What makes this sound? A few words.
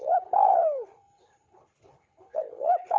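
dove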